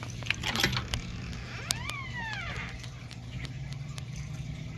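Cat giving one short meow about two seconds in, its pitch rising briefly then falling. Before it come a few light clicks and a brief rustle, over a low steady hum.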